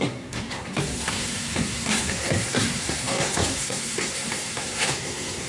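Pancakes frying in a pan on the stove, a steady sizzle, with light clicks and knocks of pan and utensils over it and one louder knock about four and a half seconds in.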